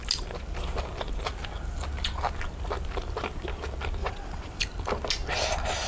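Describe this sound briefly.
Close-miked chewing of a handful of rice and pork belly curry, eaten with the fingers: a steady run of wet lip-smacks and sharp mouth clicks.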